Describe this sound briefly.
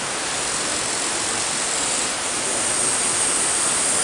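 Steady rushing of nearby running water, with a faint high whine that starts and stops several times: the Huina 1593 RC excavator's electric motors working its arm.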